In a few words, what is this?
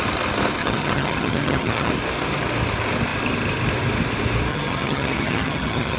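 blender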